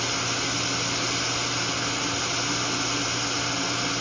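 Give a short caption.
Steady hiss with a faint machine hum from running dental equipment during diode-laser surgery on the gum, unchanging throughout.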